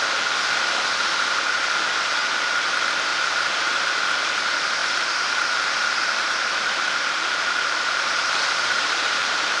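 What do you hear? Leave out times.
Zenair 701 light aircraft's engine and propeller running steadily at takeoff power, with wind rush.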